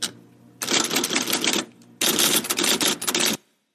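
Manual typewriter typing: a single key strike, then two quick runs of rapid keystrokes, each a second or so long, stopping suddenly.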